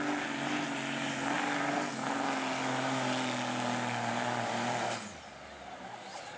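Altered stock semi truck's diesel engine under full load with a steady, heavy drone while pulling a sled. It cuts off sharply about four and a half seconds in, followed by a falling whine as it winds down.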